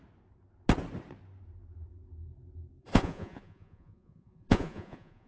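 Four handgun shots fired inside a car, unevenly spaced a second or two apart, each with a short ringing tail.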